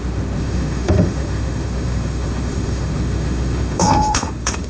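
A metal spatula knocking and scraping against a steel wok while stirring fried radish pods: one knock about a second in, then a quick cluster of clanks, one briefly ringing, near the end. Under it runs a steady low hum.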